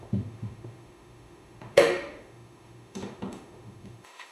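Hands working hardware inside a steel PC case: small clicks and knocks, and one loud metallic clank about one and a half seconds in that rings briefly, followed by a few lighter knocks.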